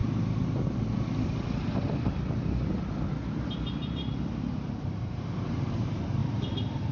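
Motorcycle engine running steadily under way, with road and wind noise, heard from on the bike in town traffic. Short bursts of rapid high beeping come about three and a half seconds in and twice near the end.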